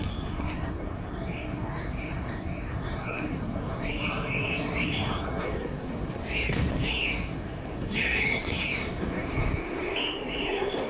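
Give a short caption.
Mixed garden birdsong. There are many short high chirps.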